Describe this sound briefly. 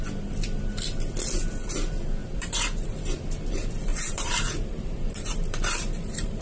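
Metal spoon scraping and clinking against a ceramic plate as food is scooped up, in irregular clusters of sharp clicks.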